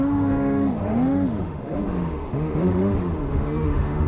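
Snowmobile engine revving up and down over and over, its pitch climbing and dropping several times.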